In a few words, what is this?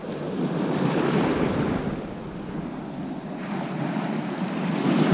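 waves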